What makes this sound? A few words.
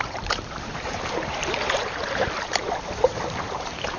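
kayak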